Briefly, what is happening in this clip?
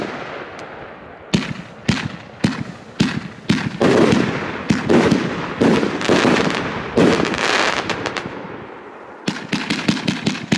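Funke Cloud Connected 259-shot firework battery firing rapid volleys of shots.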